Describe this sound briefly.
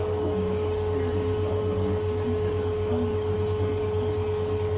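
Steady electrical hum with a constant mid-pitched whine running under faint room tone.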